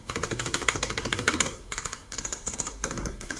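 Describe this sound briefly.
Typing sound test on a Nuphy Air60 HE low-profile Hall-effect keyboard with Gateron magnetic Jade-series switches.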